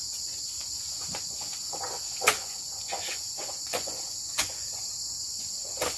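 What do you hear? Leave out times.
Steady high-pitched insect chorus, with irregular sharp knocks and thuds as oil palm fruit bunches are thrown and land on a truck and the ground.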